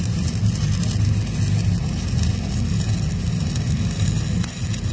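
Stick (SMAW) arc welding with a 7018 electrode on the root pass: the arc gives a steady, crackling sizzle over a low hum.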